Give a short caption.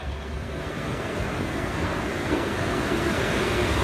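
Passenger train running along the rails.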